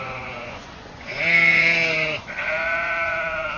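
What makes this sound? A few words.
sheep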